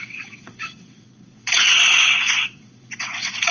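A person's breath, about a second long, loud and close to the microphone, midway through. A shorter, fainter intake of breath follows just before a voice says "uh".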